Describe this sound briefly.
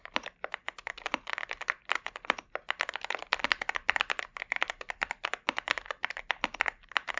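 Fast typing on a Yunzii AL66 65% aluminium mechanical keyboard with factory-lubed Yunzii Milk linear switches and a gasket-mounted polycarbonate plate: a dense run of keystrokes with a few brief pauses.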